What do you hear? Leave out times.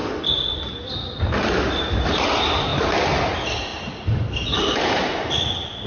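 Squash rally: a squash ball struck by rackets and smacking off the court walls in quick, irregular knocks that echo around the court, with shoes squeaking on the wooden floor.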